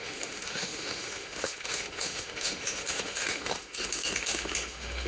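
Katsu curry sauce simmering in a non-stick frying pan: faint bubbling with scattered small pops and ticks.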